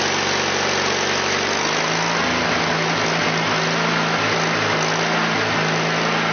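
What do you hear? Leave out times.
Mighty Mite band sawmill's engine running steadily under load as the band blade rips through an Alaska yellow cedar cant, with a continuous sawing hiss.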